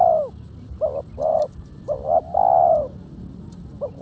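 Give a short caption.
Spotted dove cooing.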